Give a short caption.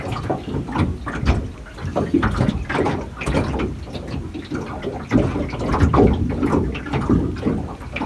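Small waves lapping and slapping irregularly against the hull of a small fishing boat, with occasional light knocks.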